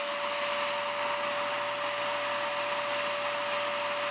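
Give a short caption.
Carewin Ace handheld bedding vacuum cleaner running steadily: a constant motor whine over a dense rush of air as it is worked over a quilt.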